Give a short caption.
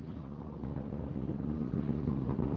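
Steady rumble of Starship SN15's three Raptor engines burning during ascent.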